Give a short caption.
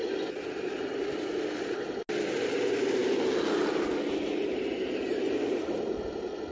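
Simulated tank-engine sound from the onboard sound units of 1/16-scale RC M26 Pershing and Tiger 131 tank models, running steadily while the tanks drive.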